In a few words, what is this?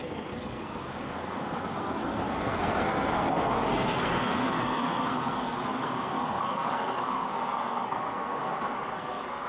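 vehicle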